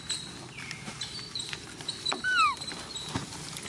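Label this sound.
rustling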